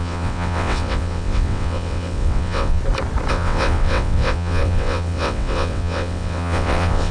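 Propeller nut being spun by hand onto an electric motor's threaded shaft while a thin 13x8 electric propeller is fitted, giving small rubbing clicks. The clicks come about three a second from about two and a half seconds in, over a low background rumble.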